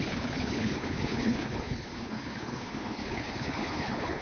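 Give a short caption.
Road traffic on a wet street: buses and cars passing with a steady hiss of tyres on the wet tarmac.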